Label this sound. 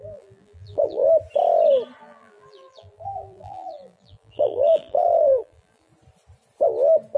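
dove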